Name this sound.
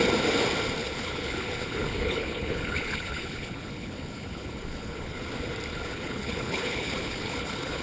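ocean waves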